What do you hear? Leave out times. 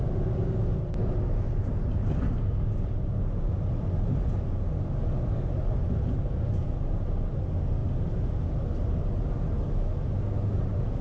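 Steady low rumble of a moving vehicle with a faint droning tone over it.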